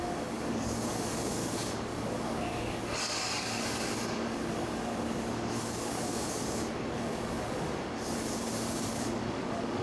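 Tobu 10030-series electric commuter train standing at the platform, its onboard equipment giving a steady low hum under a hiss that swells and fades. About three seconds in, a sharp, louder blast of air hiss comes from the train's pneumatics.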